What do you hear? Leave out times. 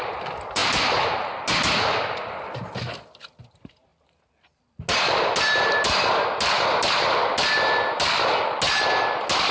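Gunshots from a 3-gun competitor's AR-style rifle.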